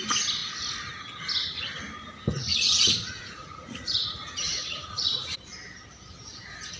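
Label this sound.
bird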